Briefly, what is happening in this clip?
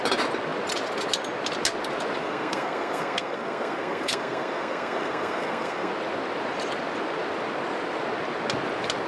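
Steady rushing of flowing river water.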